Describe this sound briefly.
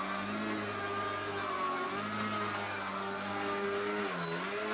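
Electric motor and propeller of a foam 3D model airplane hovering nose-up, a steady whine whose pitch wavers up and down as the throttle is worked.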